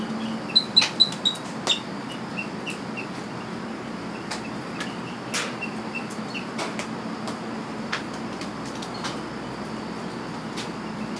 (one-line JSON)
{"title": "Blackland, Austin, TX, USA - 4 AM Drizzle", "date": "2016-03-30 04:00:00", "description": "Recorded with a pair of DPA 4060s and a Marantz PMD 661.", "latitude": "30.28", "longitude": "-97.72", "altitude": "188", "timezone": "America/Chicago"}